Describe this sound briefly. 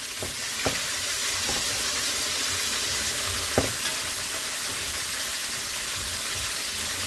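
Chicken frying in hot oil in a heavy pot, a steady sizzle, with a few sharp clinks of a metal spatula and fork against the pot as the pieces are turned.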